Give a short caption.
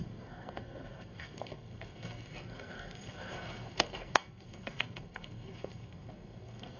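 Paper notebook inserts being handled and slid into a leather notebook cover: soft rustling and crinkling with scattered small clicks and taps.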